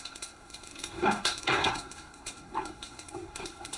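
Metal clanks and knocks as a chicken is hung on the rebar inside a Pit Barrel Cooker, loudest in a quick cluster about one and a half seconds in, with a few lighter knocks after.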